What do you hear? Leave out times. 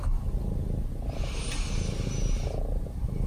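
Domestic tabby cat purring close by, a low steady rumble.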